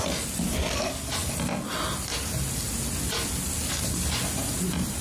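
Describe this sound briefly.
Irregular clicks, taps and scratches of multimeter probes and the meter being handled against a Raspberry Pi 3 circuit board on a wooden table.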